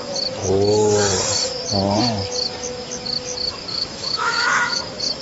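Crickets chirping in an even, rapid train of short high pulses, with a person's two short low hums about a second and two seconds in.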